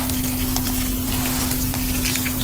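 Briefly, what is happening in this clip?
Soft, sparse wet clicks and squelches of gloved fingers rolling a crepe-wrapped roll through egg batter in a baking dish, over a steady low hum.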